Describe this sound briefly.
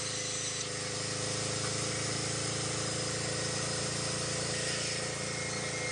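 Sawmill band saw running steadily and ripping sengon (Falcataria) boards.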